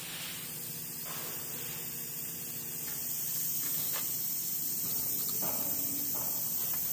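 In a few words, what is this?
hiss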